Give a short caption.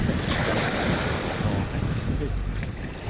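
Small waves washing in over the shallows at the water's edge, with wind rumbling on the microphone.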